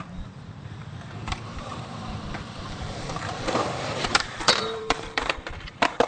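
Skateboard wheels rolling on concrete, then several sharp clacks about four to six seconds in as the loose board hits the ground and clatters to a stop, with a brief ringing tone among them.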